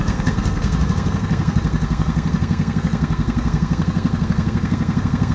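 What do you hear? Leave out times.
Small petrol engine of a large-scale RC MAZ-537 model idling just after starting, with a rapid, even beat.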